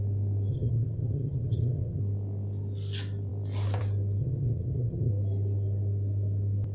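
A steady low hum, with two brief papery rustles about two and a half and three and a half seconds in as a papercraft card holder is opened and a card is drawn out.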